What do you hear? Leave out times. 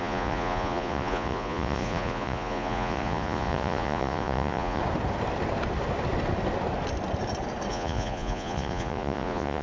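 1-inch-scale Little Engines Pacific live steam locomotive and riding car running on miniature track: a steady rumble of wheels on rail with a few clicks.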